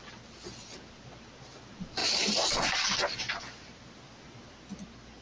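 A brief rustling noise lasting about a second and a half, a couple of seconds in, with a few faint clicks before and after it.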